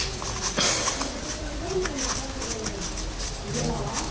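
Small hands tapping and rubbing on the stiff cardboard pages of a board book, with a sharp tap about a second in and faint scattered ticks and rustling after it.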